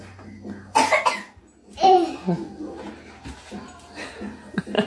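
A person's laughter: a short breathy, cough-like burst about half a second in, a brief voiced sound a second later, and a run of quick laughing pulses near the end.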